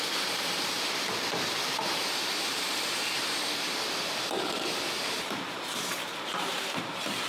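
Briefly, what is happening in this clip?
Steady hiss of boiling water and steam from a large stainless-steel cooking pan, with metal clunks and knocks against the steel.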